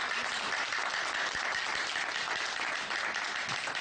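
Audience applauding, many hands clapping in a loud, steady clatter.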